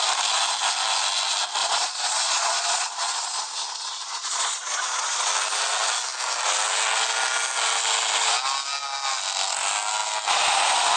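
A pack of small two-stroke pocketbike engines buzzing at high revs, their pitch rising and falling as the riders accelerate and slow. Near the end it gets suddenly louder as bikes pass close.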